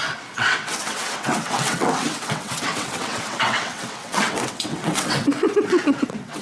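Foil balloon crinkling and rustling in scattered crackles, with a small dog's voice breaking into a rapid run of short, loud yelps about three quarters of the way through.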